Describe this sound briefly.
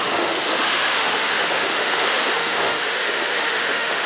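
Boeing 747-400 landing and rolling out on the runway, its four jet engines making a broad, steady jet noise.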